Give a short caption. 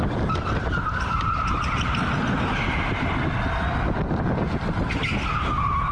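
OTL Storm electric go-kart's motor whining.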